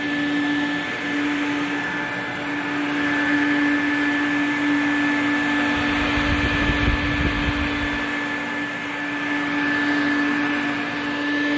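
Quantum X upright water-filtration vacuum running steadily, a continuous motor rush with a constant hum. A low rumble rises in for about two seconds near the middle.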